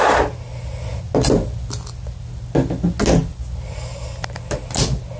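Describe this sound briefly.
Blue slime being pressed and poked by hand on a tabletop, giving short, sharp pops and clicks at irregular intervals, about seven of them.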